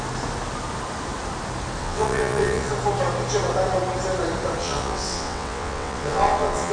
Rosch Ha-Schana, Frankfurt am Main, Deutschland - Street sounds some days before Rosch Ha-Schana
In a few days before the jewish new year some people are singing some songs after a short speech, obviously an open window, while cars are parking, motorcycles are driving down the street...
28 September 2016, ~21:00